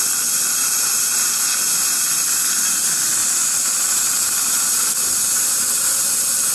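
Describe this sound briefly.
Steady, unbroken hiss of dental equipment running during laser gum surgery.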